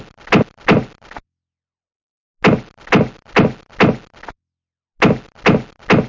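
Three runs of sharp whacking hits, about two a second, with a pause of about a second between runs. Each run cuts off suddenly.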